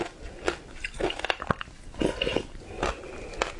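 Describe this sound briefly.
Shaved ice mixed with passion fruit pulp being crunched and chewed close to a clip-on microphone: a dense, continuous run of crisp crunches.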